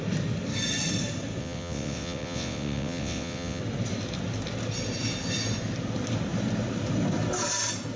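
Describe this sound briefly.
SNCF X 2800 diesel railcar rolling slowly past at close range, its engine running under a steady rumble and growing louder as it passes.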